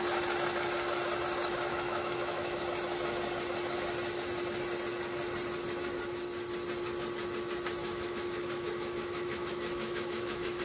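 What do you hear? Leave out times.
Rikon 14-inch bandsaw running steadily while a mahogany blank is fed through its blade in an angled jig.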